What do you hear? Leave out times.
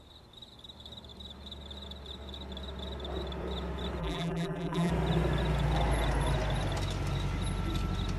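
High, steady insect chirring that pulses rapidly, over a low rumble that slowly swells louder.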